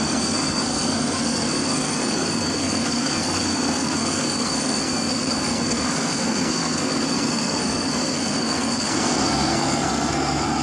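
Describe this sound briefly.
Hydraulic excavator diesel engines running steadily, with a high thin whine over the engine noise.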